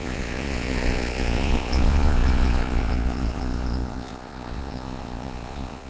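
A van driving past close by: its engine and tyres grow louder, are loudest about two seconds in, then fade away.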